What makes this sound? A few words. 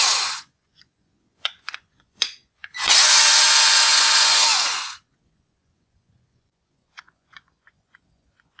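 electric screwdriver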